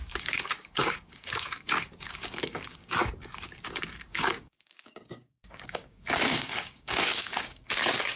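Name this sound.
slime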